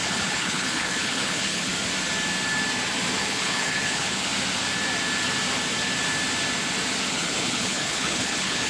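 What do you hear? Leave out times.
Plastic pulverizer running while grinding plastic to powder: a loud, steady mechanical rushing noise with a constant high whine.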